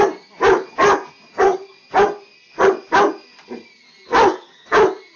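Rottweiler barking at a small remote-control toy helicopter: a steady run of about eleven barks, roughly two a second.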